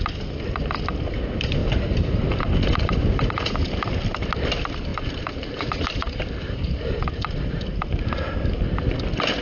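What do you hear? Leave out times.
Mountain bike ridden fast down a dirt singletrack, recorded on the bike: a steady low rumble of wind and tyres, with frequent irregular clattering knocks and rattles from the bike over bumps.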